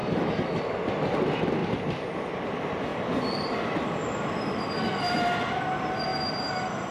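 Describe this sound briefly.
Passenger coaches of an express train rolling past and drawing away.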